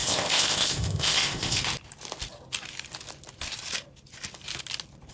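Crisp, flaky crust of a freshly baked layered çörek crackling as it is torn apart by hand: dense crackling for about two seconds, then scattered faint crackles.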